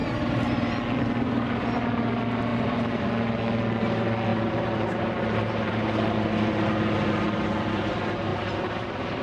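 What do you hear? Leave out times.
Eurocopter AS332 Super Puma helicopter flying overhead.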